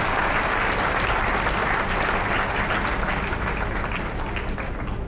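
Audience applauding, a round of many hands clapping that gradually dies away.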